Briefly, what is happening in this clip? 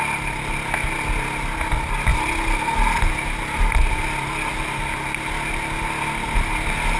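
Honda CRF450X single-cylinder four-stroke dirt bike engine running under way, its pitch rising and falling with the throttle, with wind on the microphone and frequent low thumps.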